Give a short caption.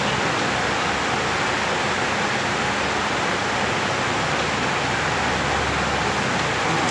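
A steady, even hiss that does not change, with no distinct knocks or strokes standing out.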